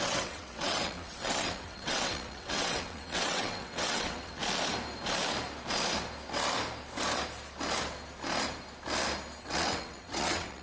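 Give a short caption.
Horizontal milling machine with a disc milling cutter on its arbor cutting a metal block clamped in a machine vise.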